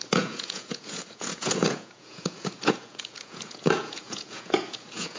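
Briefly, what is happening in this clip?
A cardboard shipping box being opened: packing tape slit and torn, flaps pulled open, and paper packing crinkled and crumpled. It comes as irregular rustling bursts with sharp clicks and scrapes.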